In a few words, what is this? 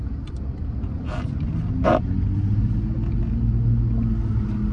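car engine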